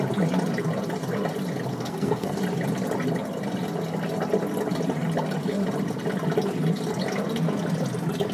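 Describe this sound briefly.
Steady trickling and bubbling of circulating aquarium water, with many small splashy drips.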